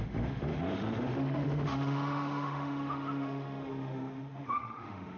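Diesel pickup truck's engine revving hard as it pulls away, pouring out thick black smoke from heavy over-fuelling. The pitch climbs over about a second and a half, holds high for a few seconds, then drops near the end.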